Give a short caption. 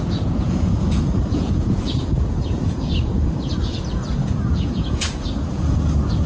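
Small birds chirping repeatedly, short falling chirps scattered throughout, over a low steady rumble.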